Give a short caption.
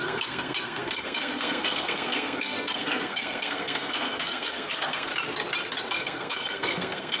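Factory handling noise: irregular rustling and crackling with a few sharp knocks, as a plastic bag of seasoning powder is emptied into a steel hopper.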